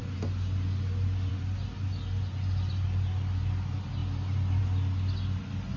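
Steady low hum of an unseen engine or motor running at an even speed, with a single faint click about half a second in.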